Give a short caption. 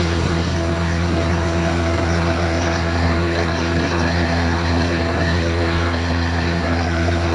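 Borewell drilling rig at work with its ELGi PG 1200S-330 diesel-driven screw air compressor running: a loud, steady low drone with an even rush of noise above it.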